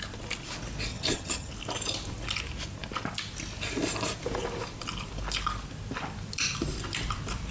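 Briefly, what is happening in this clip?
Close, quiet chewing and wet mouth sounds of someone eating dal and rice, with many scattered small clicks and smacks.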